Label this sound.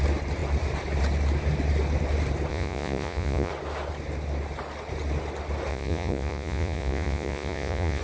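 boat motor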